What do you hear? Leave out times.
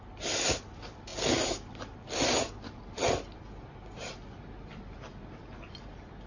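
A person slurping chilled ramen noodles.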